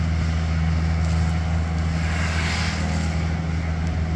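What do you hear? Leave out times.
Takeuchi TB250 mini excavator's diesel engine running steadily with a deep hum while the machine digs and grades soil.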